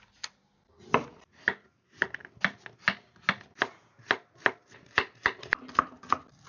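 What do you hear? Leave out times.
Santoku knife chopping squash and onion on a wooden cutting board. A few scattered knocks come first.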